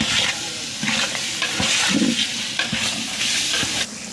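A long-handled ladle stirring and scraping a thick onion-tomato biryani masala as it fries and sizzles in a large metal pot, with several sharp knocks of the ladle against the pot. The masala is kept moving so it does not stick to the bottom.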